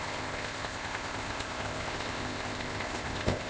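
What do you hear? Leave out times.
Steady running of a vehicle engine, a low hum under a noise haze.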